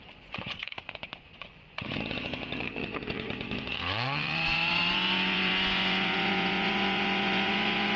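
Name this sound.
brush cutter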